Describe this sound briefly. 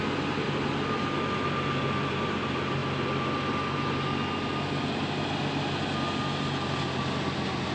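Tractor-driven threshing machine running steadily as sheaves are fed in: the continuous drone of the tractor engine and thresher, with a faint high whine that wavers slightly.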